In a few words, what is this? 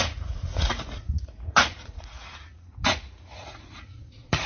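shovel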